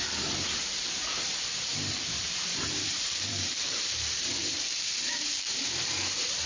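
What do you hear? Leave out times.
Domestic pigs grunting in short, low, irregular bursts over a steady hiss.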